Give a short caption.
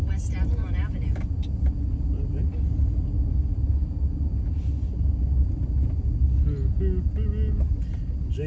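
Steady low rumble of engine and tyre noise heard from inside a truck's cabin while driving slowly down a street.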